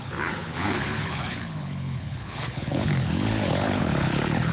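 Motocross dirt bikes racing, their engines revving up and down in repeated swells of pitch; louder from about three seconds in.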